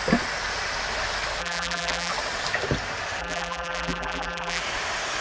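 Steady hiss of pots and a pan cooking on a stovetop, with a few faint knocks.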